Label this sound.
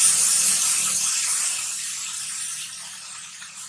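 insects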